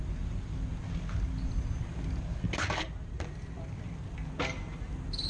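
BMX bikes on a concrete skatepark: a steady low rumble, with one sharp clack about three seconds in, two lighter knocks after it, and a brief high squeak near the end.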